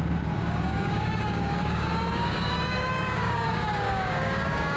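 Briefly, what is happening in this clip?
Fire truck sirens wailing, several at once, their pitch slowly rising and falling and crossing one another, over the steady low running of truck engines.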